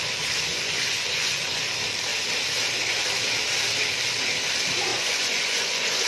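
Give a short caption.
Onions and ginger-onion paste frying in hot oil in an aluminium pot, giving a steady sizzle as they are stirred. The paste is being fried until its raw smell is gone.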